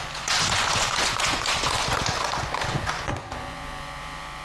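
A small group applauding: about three seconds of scattered hand-clapping that ends with one last louder clap, then only a faint steady hum.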